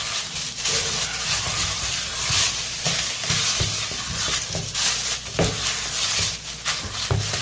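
Mashed potato dough being kneaded by hand in a stainless steel bowl: squishing and the rustle of plastic gloves, with a couple of sharper knocks against the bowl in the second half.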